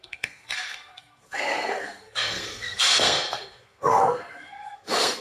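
Two sharp clicks, then four loud breathy puffs about a second apart, the loudest about three seconds in: a person breathing hard between exercise sets, winded from push-ups.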